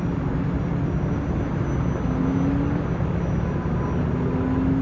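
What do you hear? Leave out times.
Steady rumble of freeway traffic as a line of emergency vehicles drives past below, with a low steady hum.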